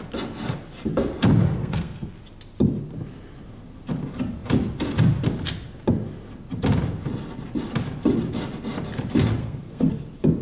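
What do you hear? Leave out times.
Axe blade paring and shaving old wood from the bevelled scarf end of a wooden boat plank.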